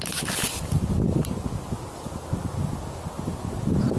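Handling noise and low wind rumble on a handheld camera's microphone as the camera is swung around, with a brief rustle near the start and a single sharp click about one and a half seconds in.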